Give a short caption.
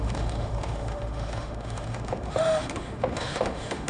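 Horror film soundtrack: a low steady hum.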